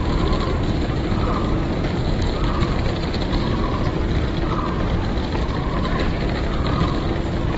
臺灣大學, Zhoushan Rd., Da’an Dist., Taipei City - Follow front trunk
From the MRT station, Starting from the main road, walking into college, Walking across the entire campus
Taipei City, Taiwan, July 2015